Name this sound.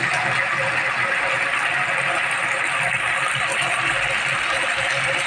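frying pan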